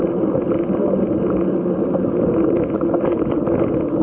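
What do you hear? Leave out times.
Mountain bike rolling fast along a dirt trail: a steady, loud rush of tyre and wind noise on the bike-mounted camera's microphone.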